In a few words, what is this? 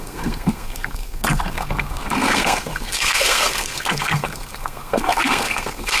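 fish splashing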